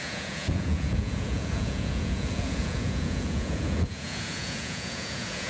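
Jet dragsters' jet engines running at the starting line: a loud steady roar with a thin high turbine whine over a heavy low rumble. The rumble comes in under a second in and drops away briefly about four seconds in.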